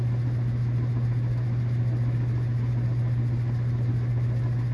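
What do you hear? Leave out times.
KitchenAid washing machine running, giving a steady low hum with a wash of machine noise above it and no audible rhythm or change.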